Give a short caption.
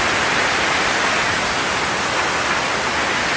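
A steady rushing hiss with no distinct strokes or tones.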